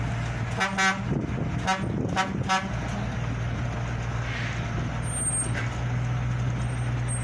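Lifting crane's engine running with a steady low drone while it holds a wooden fishing boat in slings. Three short horn toots sound in the first three seconds.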